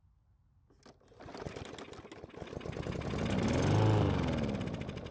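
A Yard Machines push mower's small engine, just primed with fuel, starts about one and a half seconds in, speeds up, then slows and dies out near the end. It stalls on its own after the priming fuel is used up, a sign of a fuel-system problem.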